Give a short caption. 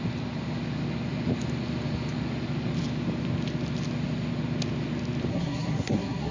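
Steady low rumble of wind buffeting the microphone, with a constant low hum underneath.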